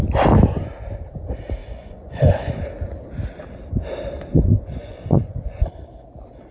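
A hiker breathing hard close to the microphone, about one breath a second, with footsteps crunching on a gravel trail.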